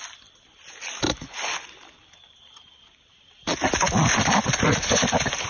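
A cashmere buck goat in rut making rapid, low guttural grunts while courting a doe. The loudest burst comes about three and a half seconds in, after a brief quiet gap.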